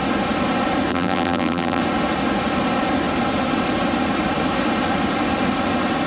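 Steady, even rush of a large waterfall.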